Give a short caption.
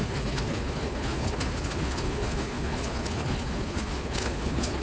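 Rain falling on a flooded tiled pavement, drops pattering into standing water with scattered sharp ticks of single drops over a steady low rumble.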